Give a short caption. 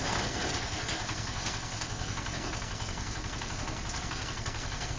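Small single-cylinder diesel engine starting up.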